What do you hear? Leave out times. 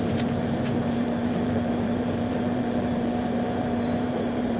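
Steady running noise heard from inside an E3-series Komachi mini-Shinkansen car moving at speed, with a constant low hum and a fainter higher tone and a few faint clicks.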